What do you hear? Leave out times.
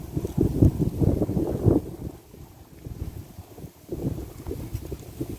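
Wind buffeting the microphone in irregular low gusts.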